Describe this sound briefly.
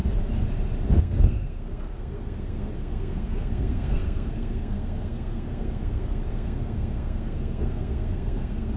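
Steady low rumble of a MAN A95 double-decker bus's engine and tyres at highway speed, heard from inside the cabin.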